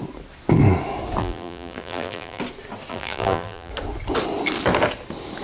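Handling noises from a 1:10 RC truggy being lifted and moved about by hand: a short thump about half a second in, then scattered light knocks and rustles.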